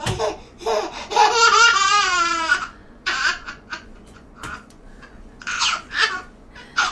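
A nine-month-old baby laughing in repeated bursts, with one long, wavering peal about one and a half seconds in. A couple of sharp taps are heard between the laughs.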